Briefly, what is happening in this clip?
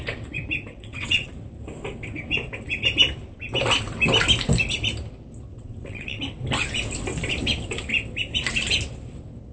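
Two ducklings peeping with short, high cheeps in clusters while they swim and paddle in shallow bathtub water, with several brief splashes along the way.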